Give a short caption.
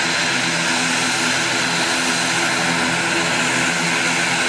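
Twin Pratt & Whitney Canada PW127 turboprops of an ATR 42-600 running at taxi power, six-blade propellers turning: a steady propeller hum with a thin high turbine whine over it.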